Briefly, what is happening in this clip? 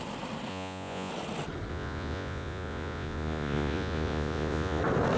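Longboard wheels rolling on asphalt, the rumble growing louder as the board approaches.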